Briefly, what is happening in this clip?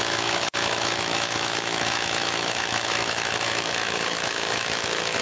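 Milwaukee M18 Stubby half-inch impact wrench hammering steadily in reverse, backing a long lag screw out of a wood log.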